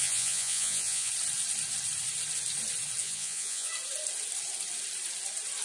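Fish pieces frying in hot oil on a dosa griddle, a steady sizzling hiss.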